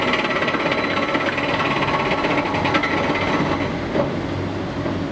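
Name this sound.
hydraulic breaker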